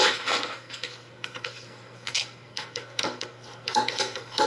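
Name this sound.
door lock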